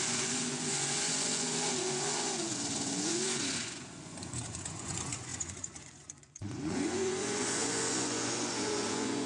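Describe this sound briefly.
Mud-bogging trucks' engines revving hard as they charge through a mud pit, the pitch climbing and dropping again and again. Several runs are cut together, so the engine sound breaks off abruptly and restarts a few times.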